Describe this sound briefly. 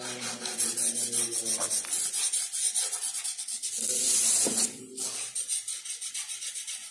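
Pencil scratching and rubbing on drawing paper in quick shading strokes.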